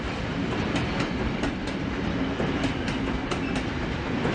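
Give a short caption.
A freight train of covered box wagons rolls past behind its locomotive.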